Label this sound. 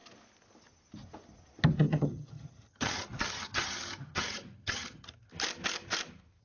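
impact driver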